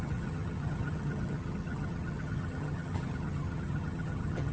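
Car engine idling steadily, with a couple of faint clicks.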